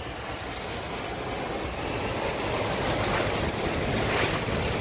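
A small car ploughing through deep flood water, its bow wave and front tyres throwing up spray: a rushing, splashing wash that builds louder as the car comes up close.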